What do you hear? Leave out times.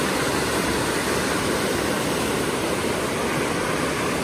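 Steady rushing of whitewater as Johnston Creek pours over a waterfall and through a narrow rock canyon.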